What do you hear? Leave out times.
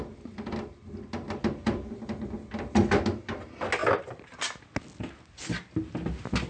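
Dryer vent cleaning rods being drawn back down through the vent pipe, rattling and scraping in irregular knocks.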